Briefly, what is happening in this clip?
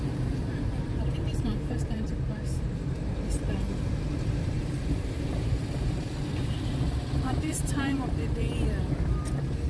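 Steady low rumble of a car's engine and tyres heard from inside the cabin while driving in town traffic, with indistinct voices talking underneath.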